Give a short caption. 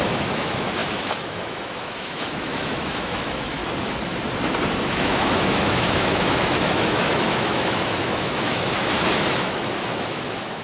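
Ocean surf washing onto a beach: waves swell and break in slow surges.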